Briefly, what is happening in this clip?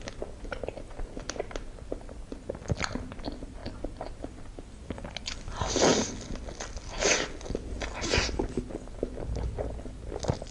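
Close-miked eating of a strawberry mille-crêpe cake with cream: soft chewing and many small wet mouth clicks.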